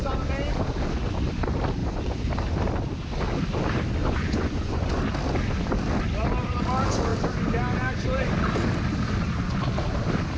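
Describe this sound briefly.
Heavy wind buffeting the camera microphone, with water rushing along the hull of a heeled sailboat under way.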